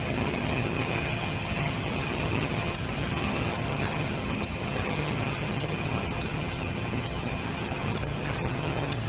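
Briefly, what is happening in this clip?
Commuter-train diesel locomotive idling at a station platform, a loud steady low hum.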